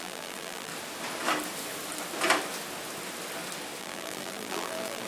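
Diced tomatoes, onions and garlic sizzling in oil in a frying pan over a gas flame: a steady hiss with a few louder crackles, the loudest about two and a half seconds in.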